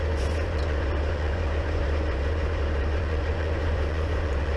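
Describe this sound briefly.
Diesel engine of a Peterbilt 379 semi truck running steadily at low revs.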